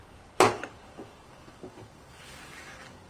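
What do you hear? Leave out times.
Six sharp knocks on an Ironman 4x4 snorkel body as it is struck and pressed by hand to seat it on the vehicle's A-pillar.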